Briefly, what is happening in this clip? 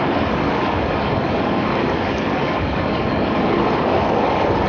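Airbus A220-300 airliner with Pratt & Whitney PW1500G geared turbofan engines, flying overhead as it approaches.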